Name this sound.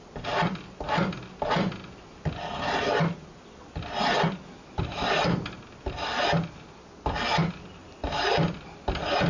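rasp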